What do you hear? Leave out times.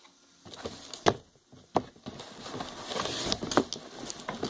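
Close handling noise as a plastic Nerf blaster is worked into its cardboard box insert.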